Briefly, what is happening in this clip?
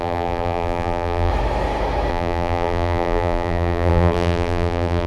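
SMRT C751B metro train running through a tunnel, heard from inside the car: a steady rumble of wheels on rail with a whine from its permanent-magnet synchronous traction motors.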